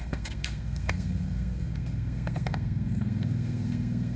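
Grooming shears snipping a few times as they trim the hair around a dog's ear, over a steady low buzz.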